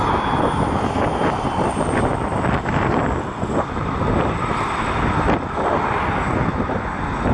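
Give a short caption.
Diesel freight locomotives passing slowly, their engines running steadily.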